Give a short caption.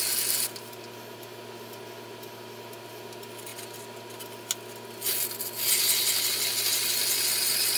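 Stanley No. 8 plane iron being ground on the wetted stone wheel of a treadle grinder: a steady hiss of steel on stone as the edge is worked to grind out nicks.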